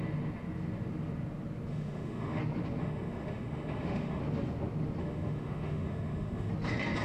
Gesundbrunnen, Berlin, Germany - bagger, digger
ein bagger beim planieren auf einer baustelle, an excavator levelling ground on a construction site